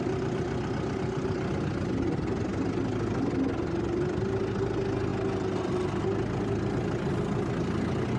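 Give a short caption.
Farm tractor's diesel engine running steadily while the tractor drives along, heard from the driver's seat.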